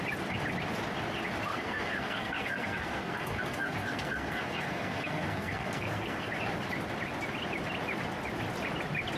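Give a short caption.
Yellow-vented bulbul singing bursts of rapid chattering notes again and again, over the steady hiss of heavy rain.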